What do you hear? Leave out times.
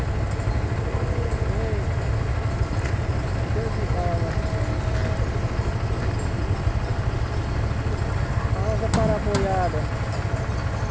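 Vehicle engine idling, a steady low rumble, with voices now and then over it.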